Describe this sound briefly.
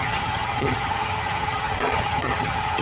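Metal pry tool being worked into the seam of a plastic router case, giving irregular sharp plastic clicks as the snap clips are forced.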